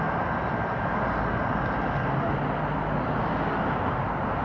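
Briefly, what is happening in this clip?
Steady outdoor background noise at a sports field.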